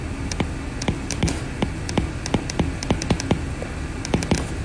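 A stylus tip tapping on a tablet's glass screen while handwriting: many light, irregular clicks.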